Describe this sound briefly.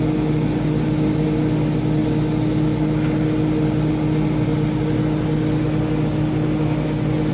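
Battered fish pieces frying in hot oil in a pan, a steady sizzle, under a constant low motor hum.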